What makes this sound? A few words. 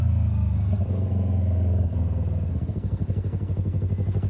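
motorcycle exhaust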